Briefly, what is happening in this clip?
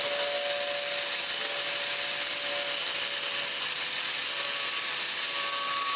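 Hand-held electric angle grinder running steadily with its wheel pressed against a steel post, polishing the metal: a constant motor whine under a dense hiss from the wheel on the steel.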